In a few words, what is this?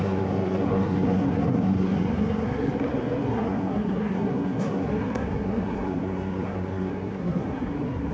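helicopter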